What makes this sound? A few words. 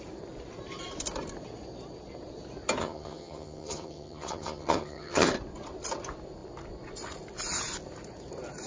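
frying pan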